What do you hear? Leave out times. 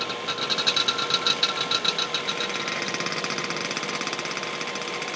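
Film projector running.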